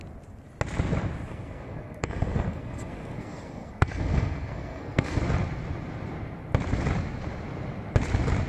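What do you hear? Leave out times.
Fireworks display.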